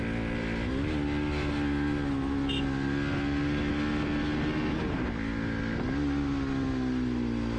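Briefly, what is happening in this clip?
Bajaj Pulsar NS200's single-cylinder engine pulling hard uphill, revving up and dropping back again and again as the throttle is opened and closed and the gears change.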